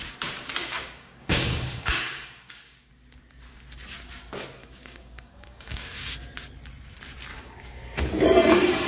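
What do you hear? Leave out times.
Commercial flushometer toilet with a Toto CT705ELN bowl flushing.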